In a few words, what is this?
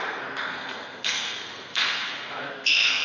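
table tennis ball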